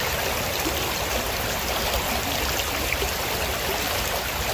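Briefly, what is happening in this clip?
Shallow rocky stream rippling and gurgling steadily over stones.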